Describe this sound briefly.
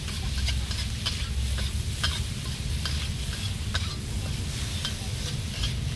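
Noodles stir-fried in a steel wok: a metal ladle and spatula scrape and clack against the pan over a steady sizzle, many sharp taps and scrapes throughout. A steady low rumble runs underneath.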